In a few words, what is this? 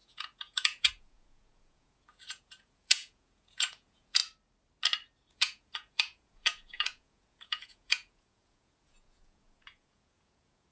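door lock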